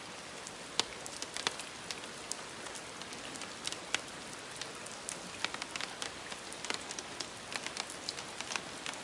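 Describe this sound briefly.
Rain falling steadily on a wet cobbled square, an even hiss.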